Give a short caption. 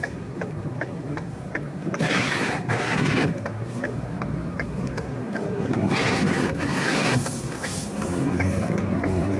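Inside a car moving slowly on snow: a steady engine hum, with the windshield wipers sweeping across the glass.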